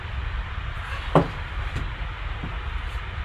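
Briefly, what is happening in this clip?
A wooden card box's lid is lifted off and a cardboard insert is pulled out, giving three light knocks and scrapes over a steady hiss.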